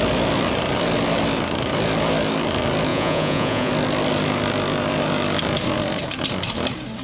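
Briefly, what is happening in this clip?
Two Beyblade Burst tops spinning against each other in a plastic stadium: a loud, steady whirring and grinding rattle that starts suddenly as they are launched.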